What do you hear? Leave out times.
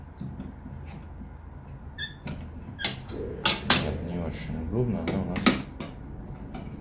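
Irregular clicks, taps and knocks of hard plastic and metal as a clamp is set against the table-saw blade and the miter gauge is shifted on the saw table.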